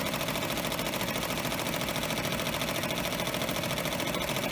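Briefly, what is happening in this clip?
Multi-needle embroidery machine stitching at speed, a steady, continuous machine clatter.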